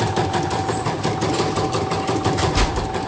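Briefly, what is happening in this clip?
CNY portable computerized embroidery machine stitching a design: rapid, evenly spaced needle strokes over a steady motor whine.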